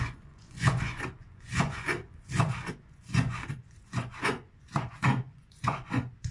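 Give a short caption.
Kitchen knife chopping green onions on a wooden cutting board, each cut a short crisp knock on the board.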